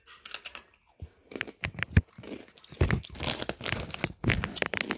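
A Takis Fuego chip bag crinkling and rustling as it is handled, with sharp crackles that grow denser in the second half.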